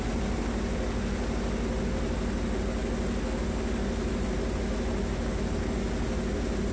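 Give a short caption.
A sand washing plant running steadily: a heavy machine hum with several steady tones over a constant rushing hiss, from the vibration motors shaking the sand dewatering screen.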